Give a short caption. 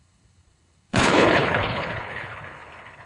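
A single rifle shot from a .308 Winchester bolt-action rifle firing a Hornady 168-grain A-MAX round.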